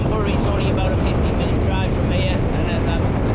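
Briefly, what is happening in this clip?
Wind rushing over the microphone of a moving motorbike, a steady low rumble, with a man talking over it throughout.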